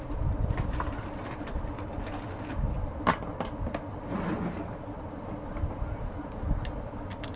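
Small clicks and knocks of metal parts handled on a workbench, with one sharp metallic clack about three seconds in, as a mixer-grinder jar's blade assembly is set down.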